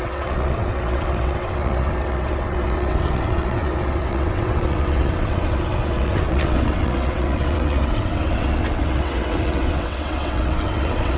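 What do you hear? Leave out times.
Heavy diesel construction machinery, an excavator and dump truck, running steadily: a loud low drone with a held hum above it and a few faint clicks.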